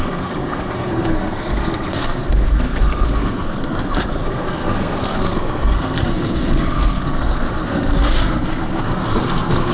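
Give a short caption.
Gmade GS02F Buffalo RC crawler's electric motor and drivetrain whining as it crawls, the pitch rising and falling with the throttle, with scattered clicks. Wind rumbles on the microphone in gusts.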